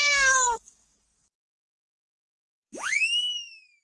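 Two meows: the first, under a second long, falls slightly in pitch; the second, near the end, sweeps sharply up and then slides back down. Between them there is dead silence.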